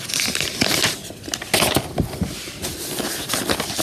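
Sheets of drawing paper rustling and crinkling as they are handled and a page is turned over, with a louder rustle near the end.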